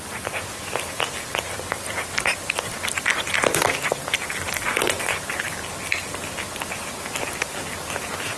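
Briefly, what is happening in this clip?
A cat eating crunchy food: irregular crunches and chewing clicks in small clusters with quieter gaps between.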